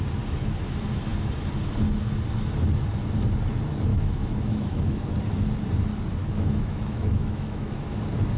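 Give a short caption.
Cabin noise of a car travelling at motorway speed: a steady rumble of tyres and engine with a constant low drone.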